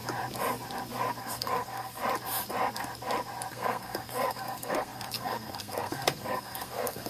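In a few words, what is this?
dog panting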